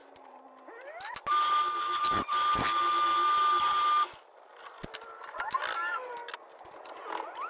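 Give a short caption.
Drill press running a hole saw through a wooden board, with a steady whine.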